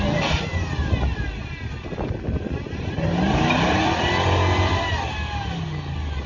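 Modified off-road 4x4's engine revving in bursts as it churns through deep mud, the pitch climbing and dropping. The longest and loudest rev comes about halfway through, then falls away.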